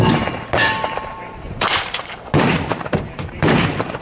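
Five gunshots about a second apart at a cowboy action shooting stage, each followed by a short metallic ring from steel targets being hit.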